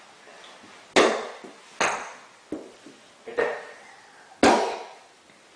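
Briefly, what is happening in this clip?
A plastic toy golf club knocking against plastic golf balls: about seven sharp, irregularly spaced knocks, a few ringing briefly.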